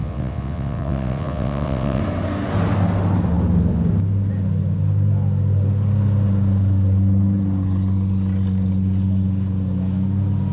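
Lamborghini V12 supercars crawling past at close range in a slow line. The first few seconds hold a rushing engine-and-tyre noise from a passing car. From about four seconds in, a steady low engine hum with several even pitch lines, as the white Murciélago idles by at walking pace.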